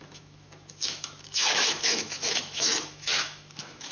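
Hand rubbing and peeling leftover spoiler adhesive off a car tailgate: a run of uneven rubbing strokes starting about a second in.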